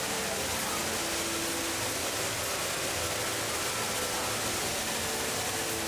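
The HSBC Rain Vortex indoor waterfall pouring steadily: a constant, unbroken rush of falling water.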